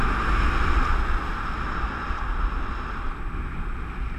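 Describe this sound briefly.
Wind buffeting a body-worn camera's microphone and skis hissing and scraping over groomed, hard-packed snow during a downhill run.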